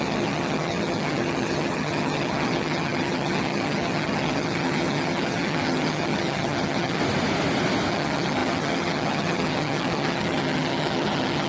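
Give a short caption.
Steady rushing of a fast, swollen mountain river in white-water flow.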